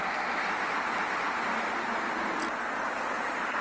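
Steady, even rushing noise with no words: the outdoor background of the recording, the same noise that runs under the voice before and after.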